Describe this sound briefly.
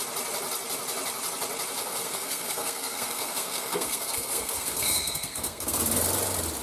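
A VW Beetle starter motor in a gearbox-bellhousing bench rig cranking an air-cooled VW flat-four engine.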